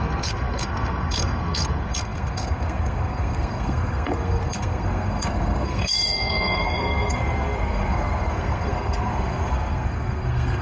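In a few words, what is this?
ratchet wrench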